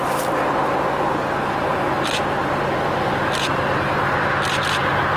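Diesel locomotives of an approaching freight train, a GE ES44AH leading and an EMD GP38-2 behind it, running under power with the lead unit smoking; a steady low engine drone that grows slowly louder.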